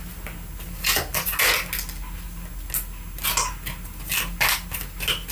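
Tarot cards being shuffled and handled: quiet, irregular short flicks and swishes of card against card, the loudest a little under one and a half seconds in.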